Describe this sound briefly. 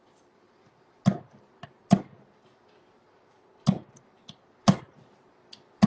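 A kitchen knife is stabbed point-down into a chocolate bar to break it into small pieces.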